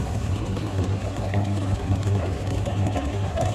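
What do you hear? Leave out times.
S gauge American Flyer model freight trains running past on the layout: a steady low electric hum under a continuous rattle and clicking of metal wheels on the track.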